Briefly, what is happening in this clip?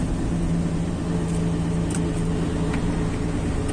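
Renault Trucks lorry's diesel engine running steadily while cruising, a constant low drone heard from inside the cab.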